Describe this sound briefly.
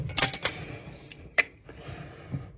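Irregular clinks, scrapes and knocks of wrenches and hands working a new 1/2-inch chrome compression angle stop onto the supply pipe, in short bursts with brief pauses between.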